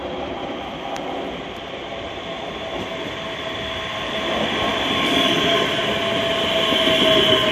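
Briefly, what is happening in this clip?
ScotRail Class 385 electric multiple unit coming in along the platform and passing close by. Its running noise on the rails grows louder as it comes alongside.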